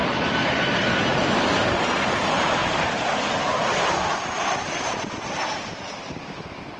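Boeing 737-800 airliner's CFM56-7B turbofan engines passing low and close on landing approach, gear down: a loud, steady jet rush that fades away from about four and a half seconds in as the aircraft moves off.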